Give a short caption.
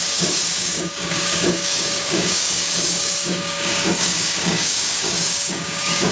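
Steam locomotive running with a steady loud hiss of steam.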